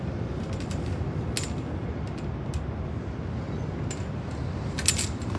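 Light scattered clicks and clinks of a fruit-picker pole working among avocado branches, over a steady outdoor hiss, with a quick cluster of sharper clicks near the end as the fruit comes free.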